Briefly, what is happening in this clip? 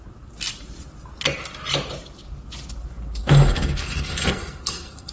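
Small metal parts of a pistol's recoil spring and guide rod assembly clicking and knocking as they and the assembly tool are handled and set down: a handful of separate clicks.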